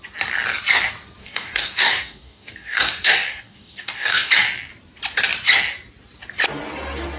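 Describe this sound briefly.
A cat nosing and mouthing a foam slide sandal.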